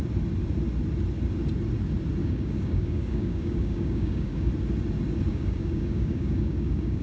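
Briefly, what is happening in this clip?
Steady low cabin rumble of a Boeing 737-800 airliner on approach with flaps extended: engine and airflow noise heard from a seat over the wing.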